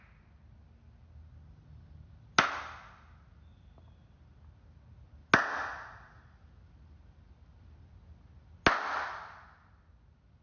Sound effects > Human sounds and actions
Hand claps in Empty House
The reverberant sound of handclaps in an empty house.
handclap, clap, reverb, handclaps, echo, claps